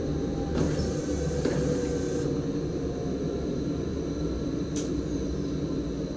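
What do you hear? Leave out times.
Cab interior of an NS SGM Sprinter electric multiple unit on the move.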